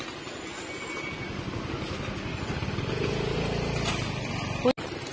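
Motorcycle engine running while riding, with road and wind noise. The engine grows louder from about one and a half to four and a half seconds in, and the sound cuts out for an instant just after five seconds.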